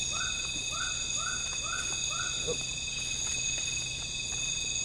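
Night forest chorus of insects trilling steadily at several high pitches. Over it, in the first half, comes a run of five short animal calls about half a second apart.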